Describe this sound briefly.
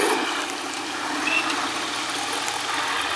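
Radio-controlled model Nashorn tank driving, with its motors and engine sound running.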